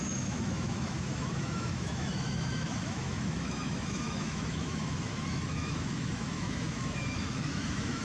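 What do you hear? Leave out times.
Steady low outdoor background rumble, with scattered faint high chirps throughout.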